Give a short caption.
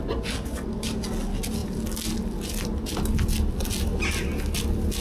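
Irregular light clicks and knocks over a steady low rumble.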